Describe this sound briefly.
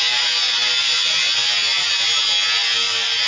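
Black and Decker 550W Alligator powered lopper, a corded electric chainsaw lopper, switched on sharply and cutting through a thick tree branch.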